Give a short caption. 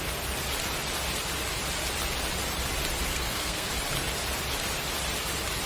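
Steady, even rain falling, a constant hiss of drops on surfaces.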